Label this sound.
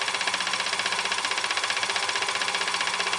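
milling machine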